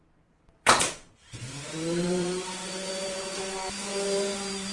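A sharp, loud burst about a second in, then a handheld electric power tool's motor spins up and runs steadily.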